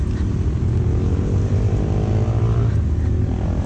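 A motor vehicle's engine humming over a low steady rumble. Its pitch rises slightly and it fades out about three seconds in.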